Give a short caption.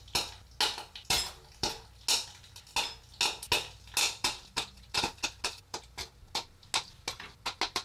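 Popcorn popping in the stainless-steel kettle of a 1950s Corn Pop-O-Mat electric popcorn maker.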